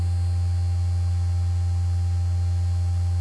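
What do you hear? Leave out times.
Steady low electrical hum from the electromagnet coils that levitate a small cube magnet between them.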